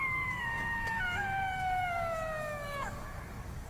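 A long coyote howl: one drawn-out call that rises quickly, then slides slowly down in pitch for about three and a half seconds with a slight break partway through. A second howl begins near the end.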